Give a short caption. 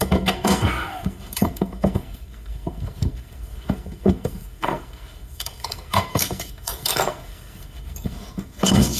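Metal clinks, taps and knocks as a washing-machine motor is taken apart by hand: a screwdriver working out its long steel through-bolts, bolts and the aluminium end housing set down on the table, and the stator handled off the rotor. A few heavier knocks stand out among the irregular small clicks.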